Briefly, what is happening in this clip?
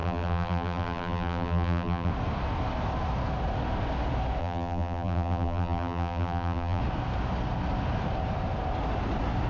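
Small gasoline engine of a go-kart running steadily.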